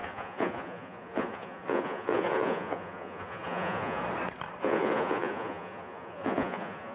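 Fireworks going off: sharp bangs at uneven intervals, some single and some in quick runs of several, with a cluster about two seconds in and another about four and a half seconds in.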